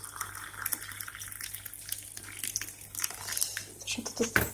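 Water poured from an electric kettle into a ceramic mug over a tea bag: a steady trickle, with a light knock near the end.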